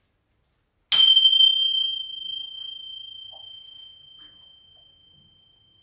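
A small chime struck once, its single high, pure tone ringing on and fading slowly over about five seconds.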